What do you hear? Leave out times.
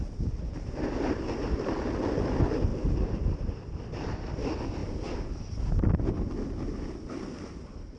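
Wind buffeting the microphone of a rider-worn camera on a downhill ski run, mixed with the hiss and scrape of edges sliding over packed snow.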